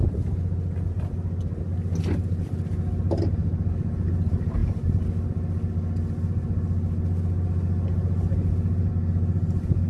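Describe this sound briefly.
Fishing boat's diesel engine running steadily, a constant low hum, with a few faint clicks here and there.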